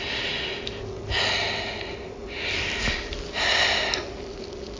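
A woman breathing hard after an intense interval workout: about four long, hissy breaths, a little over a second apart, as she gets her breath back.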